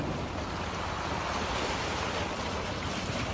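Sea waves washing and breaking over shoreline rocks, a steady rush of surf, with some wind on the microphone.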